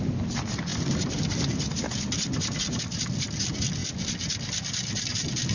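Sand and bits of shell rattling and hissing through a perforated metal beach sand scoop as it is shaken, a rapid run of many small clicks, over wind rumble on the microphone.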